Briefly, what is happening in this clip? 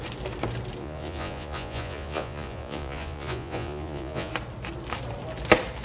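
Kitchen utensil clatter: scattered sharp knocks of tools against pot and counter as flour is added to a pan and food is handled.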